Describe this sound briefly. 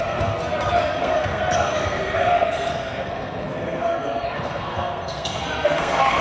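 Basketball bouncing on a hardwood gym floor during play, with the voices of spectators and players echoing in a large hall.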